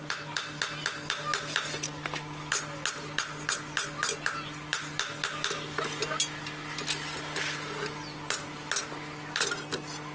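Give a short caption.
Hand hammer striking a steel knife blank, cut from a broken brake disc rotor, on a small post anvil.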